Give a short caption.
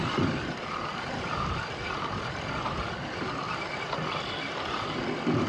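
Fishing reel being cranked to retrieve a square-bill crankbait.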